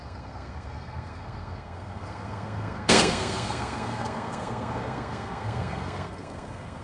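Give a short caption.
Telephone ringing tone heard down the line.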